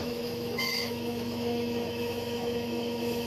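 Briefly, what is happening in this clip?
Cement interlocking brick-making machine running with a steady motor hum, broken by a few metal knocks and clanks.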